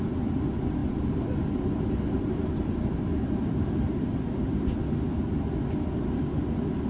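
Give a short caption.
Steady low rumble of a Shinbundang Line subway train, heard from inside, as it pulls into a station and stands at the platform.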